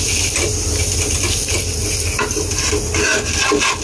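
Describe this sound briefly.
A spatula scraping, pushing and knocking against a nonstick frying pan in irregular strokes as an omelette is turned and folded, over a steady sizzle of frying egg.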